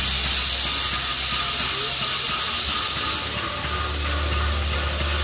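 Steam locomotive blowing off steam: a steady hiss, with a low rumble underneath.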